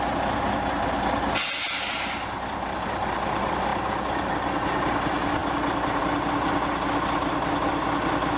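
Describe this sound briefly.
Detroit Diesel Series 60 12.7-litre six-cylinder turbo diesel in a Freightliner dump truck idling steadily.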